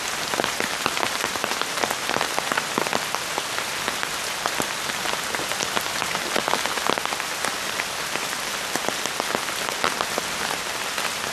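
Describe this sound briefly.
Steady rain with a soft hiss, and many individual drops striking close by as sharp, irregular ticks.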